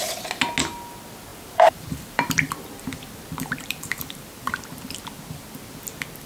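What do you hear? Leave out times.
Pieces of white chocolate dropping into a glass bowl of warm cream, clicking against the glass with a brief ringing tone.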